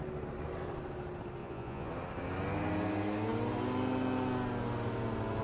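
Yamaha Booster 50cc two-stroke scooter engine under way, revving up about two and a half seconds in and holding higher revs as it accelerates, with wind noise on the microphone.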